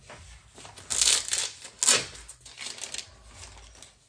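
Crinkling and rustling as a cross-stitch project is handled and brought out, with the loudest crinkles about one and two seconds in.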